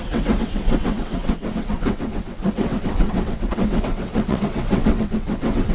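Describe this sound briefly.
S15 class 4-6-0 steam locomotive No. 506 working hard up a steep gradient: a continuous chuffing exhaust beat mixed with the rumble and clatter of the train on the rails.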